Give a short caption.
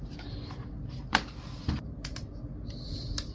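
Small clicks and taps from hands working on a Dell Precision 7760 laptop, scattered throughout.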